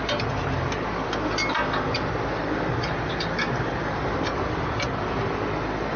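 Scattered light metallic clicks and taps of a starter heat shield being worked into place by hand, the loudest about two seconds in.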